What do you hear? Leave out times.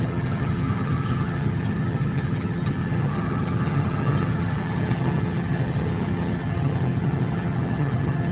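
Diesel engines of a road paver and the dump truck feeding it, running steadily with a constant low hum, with scattered light clicks and clanks.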